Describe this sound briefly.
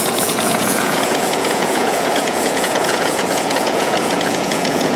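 A 1.5-inch scale live steam locomotive getting under way and running past, pulling its train of riding cars.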